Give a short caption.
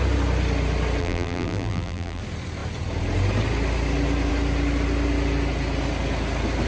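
Heavy diesel engines of earthmoving machinery (bulldozer and dump trucks) running with a steady low drone that shifts in speed.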